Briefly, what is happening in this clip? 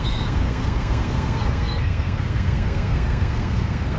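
Busy street ambience: a steady low rumble of passing motorbike and vehicle traffic.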